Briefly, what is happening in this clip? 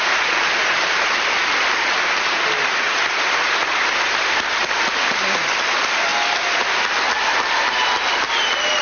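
A large audience applauding steadily and loudly in a long standing ovation.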